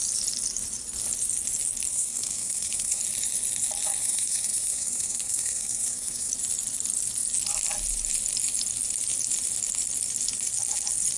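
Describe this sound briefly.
Green chilli rings sizzling in hot oil in a nonstick pan with a steady high sizzle, stirred now and then with a wooden spatula.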